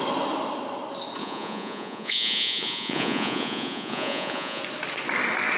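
Tennis rally on an indoor court: two sharp racket-on-ball hits a little past the middle, then spectators start clapping near the end as the point is won.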